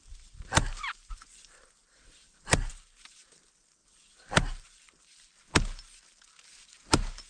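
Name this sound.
axe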